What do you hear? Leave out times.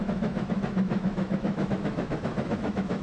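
Steam locomotive hauling a train past at close range, its chimney exhaust beating in rapid, even puffs with steam hissing and a steady low hum underneath.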